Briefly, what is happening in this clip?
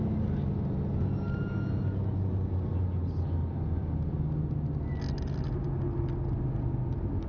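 Sports-car engine heard from inside the cabin at speed on a track.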